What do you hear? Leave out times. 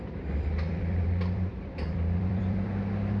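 Large diesel engine of heavy earthmoving equipment running hard.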